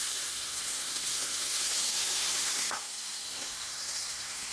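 Tempeh slices sizzling in a hot griddle pan as lemon juice is poured over them; the sizzle swells around two seconds in. A light click sounds just before three seconds.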